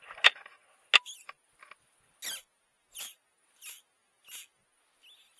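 Rustling handling noise with two sharp clicks, then four short high squeaks evenly spaced about two-thirds of a second apart.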